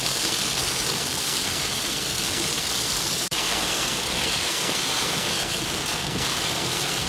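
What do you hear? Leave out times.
Heavy rain falling on a vehicle, a steady loud hiss.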